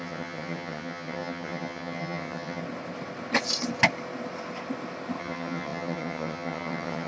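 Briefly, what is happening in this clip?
Steady background hum with a faint held tone.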